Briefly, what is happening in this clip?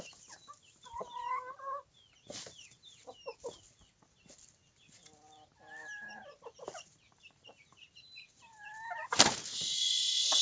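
Chickens clucking in short scattered calls.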